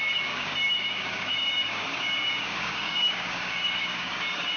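Large forklift running and manoeuvring, with steady engine noise and a high-pitched warning beeper sounding over it.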